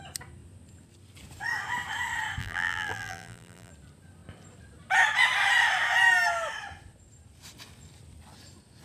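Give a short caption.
Rooster crowing over and over.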